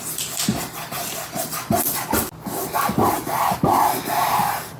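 Chalkboard peel-and-stick vinyl wallpaper being handled and smoothed by hand: irregular soft rustles and rubbing scuffs.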